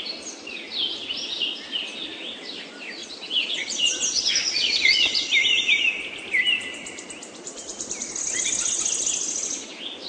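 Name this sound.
birds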